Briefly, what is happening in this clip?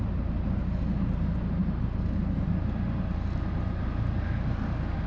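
Steady low rumble of outdoor city background noise: distant traffic and railway sound.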